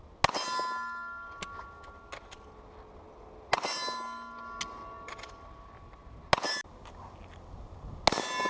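Gunshots striking a C-zone steel target, four hits a few seconds apart, each followed by the steel plate ringing and fading over about a second.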